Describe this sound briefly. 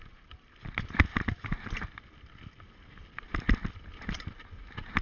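Mountain bike riding down a rough dirt trail, its frame and front fork rattling and knocking irregularly over bumps.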